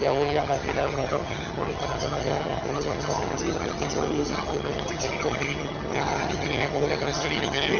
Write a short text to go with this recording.
walking along, recorded with a zoom h2